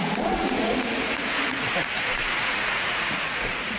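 Arena crowd applauding, with a few sharper nearby handclaps in the first couple of seconds; the applause dies away toward the end.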